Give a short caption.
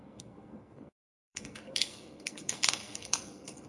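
Crinkling and crackling of a metallised anti-static plastic bag being unfolded by hand.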